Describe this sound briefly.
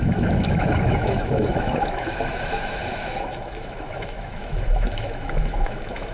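A scuba diver breathing through a regulator.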